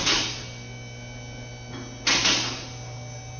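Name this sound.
brake lathe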